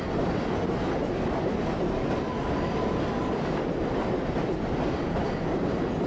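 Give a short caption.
R188 subway cars of a 7 train running over the elevated steel track and along the platform, a steady rumble with wheels clacking over the rail joints.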